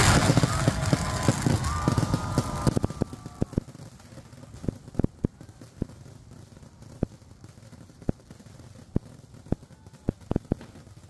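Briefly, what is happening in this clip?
Kerala temple fireworks.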